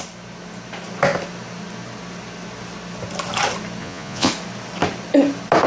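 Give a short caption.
Hands squishing, stretching and poking sticky slime on a tabletop: irregular wet clicks and pops, with a few sharper slaps, over a steady low hum.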